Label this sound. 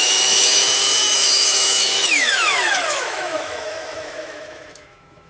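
miter saw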